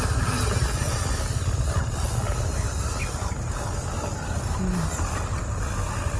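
A vehicle running along a trail: a steady low rumble under a constant hiss, with no sharp knocks.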